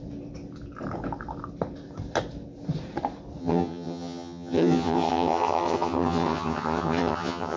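Tea dripping from a mesh infuser lifted out of a glass tea pot, with a few light clinks. About four and a half seconds in, a steady stream of hot tea starts pouring from the pot into a ceramic mug; the start of the pour is the loudest moment.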